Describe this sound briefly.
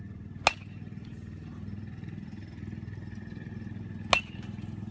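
Baseball bat hitting pitched balls.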